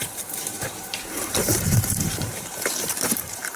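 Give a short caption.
Footsteps of hikers on a rocky creek bed: irregular crunches and scrapes of boots on loose stones and gravel.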